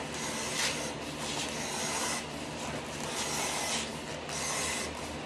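Razor blade of a handheld strap cutter drawn along the straight edge of a cowhide, slicing off a belt strap an inch and a half wide: a continuous rubbing cut through the leather.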